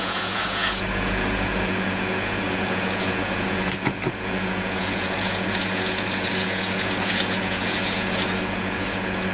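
An airbrush spraying paint in one short hissing burst of about a second right at the start. After it comes a steady low hum, a couple of sharp knocks about three and a half seconds in, and faint rustling of handling.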